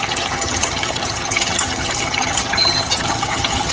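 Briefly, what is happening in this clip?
Kimchi stew bubbling at a simmer in a pan, a steady bubbling with many small sharp pops and clicks over a faint steady hum.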